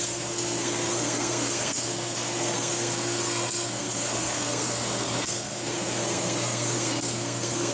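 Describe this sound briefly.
Kirk Rudy paper-handling machinery running.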